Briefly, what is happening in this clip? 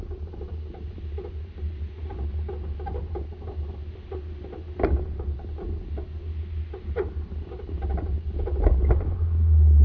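Vehicle driving along a concrete road: a steady low rumble with scattered light rattles and clicks.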